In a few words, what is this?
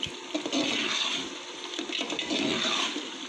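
stirring spoon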